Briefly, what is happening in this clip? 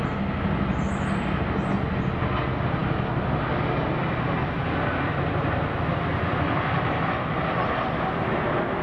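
Two Boeing CH-47 Chinook tandem-rotor helicopters passing overhead, their rotors chopping loudly and steadily.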